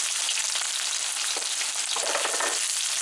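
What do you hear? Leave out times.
Sliced onions sizzling steadily in hot oil in a karahi, just added to the pan. A silicone spatula stirs them.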